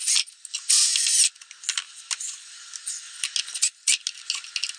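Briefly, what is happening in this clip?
Irregular scraping and rubbing, broken by many small sharp clicks.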